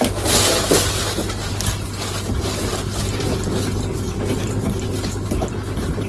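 Screwdriver turning screws into a plastic chest-freezer lid handle: faint scraping and ticking, with a few sharp clicks near the start.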